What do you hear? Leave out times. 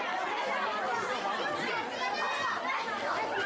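A crowd of children chattering and shouting at once during a running game, many voices overlapping without a break.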